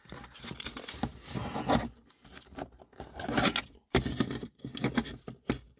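Hands working a dash speaker and its cloth-wrapped wiring harness out of a plastic dashboard cavity: irregular rustling and scraping with many sharp plastic clicks, broken by short pauses.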